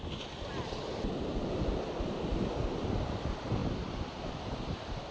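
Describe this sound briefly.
Ocean surf breaking and washing up the beach, with wind buffeting the microphone.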